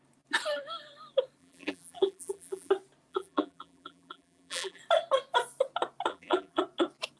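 A woman laughing: short, separate giggles, then a quicker, louder run of laughter about four and a half seconds in.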